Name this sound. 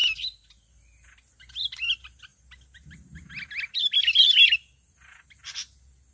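bulbul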